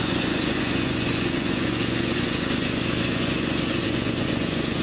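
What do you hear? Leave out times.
Bolens by MTD riding lawn tractor's 13.5 hp Briggs & Stratton engine running steadily while the tractor is driven.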